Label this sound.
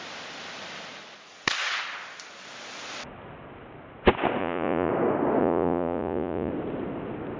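firecracker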